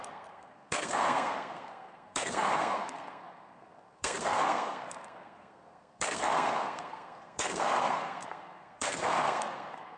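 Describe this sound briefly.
Single semi-automatic shots from a 9mm Glock 17 in a KPOS Scout carbine chassis, each report trailing off in a long echo.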